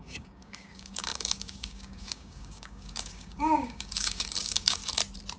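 Dry papery tunic of a tulip bulb crinkling and tearing as it is peeled off by hand, in a run of small crackles. A brief voice sound comes about three and a half seconds in.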